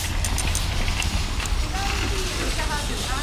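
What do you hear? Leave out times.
Outdoor wind buffeting the camera microphone, a steady low rumble.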